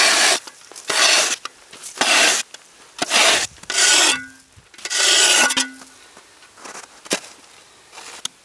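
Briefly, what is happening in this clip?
Snow being scraped off lake ice in about seven shovel strokes.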